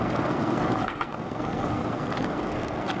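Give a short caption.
Bolognese meat sauce sizzling and bubbling hard in a pot on high heat as canned diced tomatoes are tipped in and stirred with a wooden spoon.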